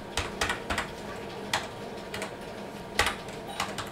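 A handful of faint, scattered computer keyboard keystrokes, about six taps at uneven intervals, as text is edited in a document.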